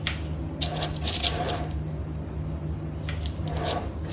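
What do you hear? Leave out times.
Kitchen scissors snipping into sourdough dough to cut small points along the score lines.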